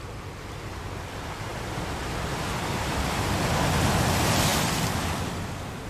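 A soft rushing whoosh that swells to a peak about four and a half seconds in and then fades away, like a wave rolling in, over a steady low rumble.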